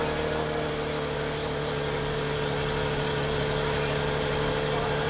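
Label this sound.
car engine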